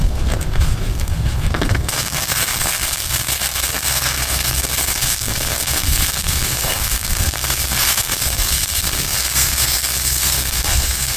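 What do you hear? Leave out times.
Pork and leek yakitori skewers sizzling on a wire grill net over a wood fire, with fat spitting and crackling.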